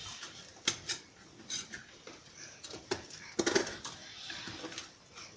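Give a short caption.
Kitchen knife prying and scraping coconut meat out of a half coconut shell: irregular scrapes and clicks as the blade works against the hard shell and chunks of flesh break away.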